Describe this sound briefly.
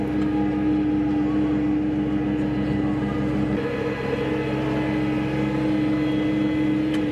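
Case IH Maxxum 140 tractor's diesel engine running steadily with a strong droning tone.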